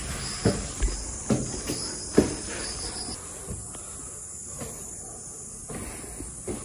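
Footsteps on a rock path, about one every two-thirds of a second, stopping about three seconds in, over a steady high chirring of insects.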